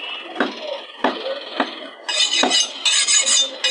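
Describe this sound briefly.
Meat cleaver chopping beef on a wooden stump block.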